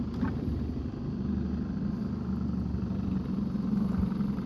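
Boat's outboard motor running steadily at low speed, a constant low hum.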